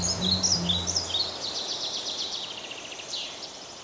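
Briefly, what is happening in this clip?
Birds chirping and twittering in quick repeated calls, an outdoor birdsong ambience.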